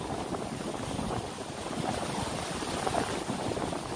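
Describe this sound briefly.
Wind buffeting the microphone over the rushing water and low rumble of a moving boat.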